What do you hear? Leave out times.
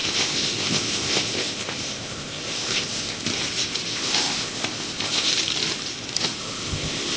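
Plastic bags rustling and crinkling as they are handled, with scattered small clicks and knocks of loose items being moved about.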